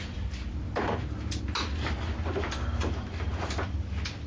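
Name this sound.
hand tools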